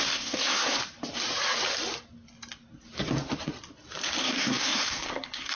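Rustling and crinkling of a non-woven fabric drawstring sleeve being handled and opened, with a brief pause in the middle and a single sharp knock about three seconds in.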